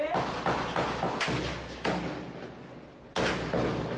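Gunshots in a recording of a street shootout: about five sharp reports at uneven gaps, each trailing off, the loudest a little after three seconds in. A voice is heard faintly under them.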